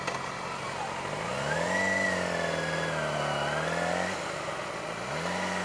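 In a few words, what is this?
motorcycle engine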